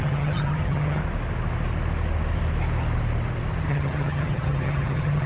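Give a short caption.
A motor engine running steadily, a constant low hum with no change in pitch or level.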